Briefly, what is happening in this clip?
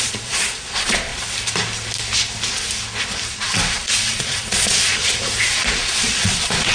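Irregular scuffs, scrapes and soft knocks of a dancer's shoes, knees and lead-coated gloves moving on the floor, over a steady low hum.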